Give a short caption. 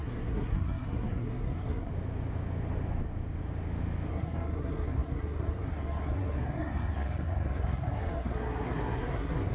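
Motorcycle engine running at road speed, its pitch rising several times as it pulls up through the gears, under heavy wind rush on the microphone.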